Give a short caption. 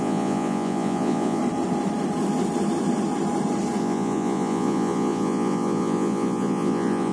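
Class M7 diesel-electric locomotive's GM 8-645E two-stroke V8 diesel idling at a standstill.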